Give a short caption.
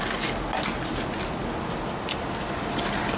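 Banana leaves and plastic film rustling and crinkling as they are folded and pressed by hand around a roll of raw ground beef.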